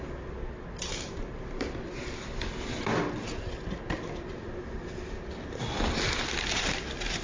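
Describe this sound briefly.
A cardboard box's packing tape being slit open.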